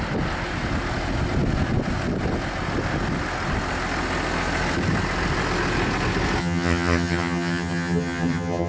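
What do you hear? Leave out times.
Case IH Puma 155 tractor's 6.75-litre six-cylinder diesel engine idling steadily, with wind on the microphone.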